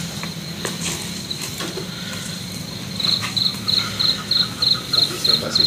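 A cricket chirping in a regular high-pitched pulse, about three chirps a second, starting about halfway through, over a faint low steady hum.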